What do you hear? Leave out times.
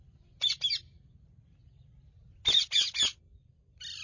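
Indian ringneck parakeets squawking in short bouts of rapid repeated calls, many sliding steeply down in pitch.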